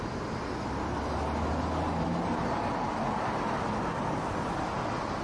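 City street traffic: a steady rush of passing cars, with a low engine hum from a vehicle going by between about one and two and a half seconds in.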